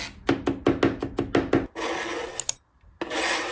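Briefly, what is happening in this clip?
Small kitchen knife slicing fresh shiitake mushrooms on a plastic cutting board.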